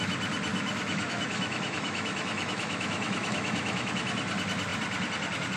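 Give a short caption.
Laser cutting machine running: a steady whirring hum with a fast, even ticking.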